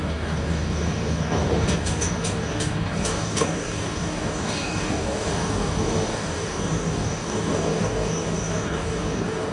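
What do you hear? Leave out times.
A diesel train running, heard from the driver's cab.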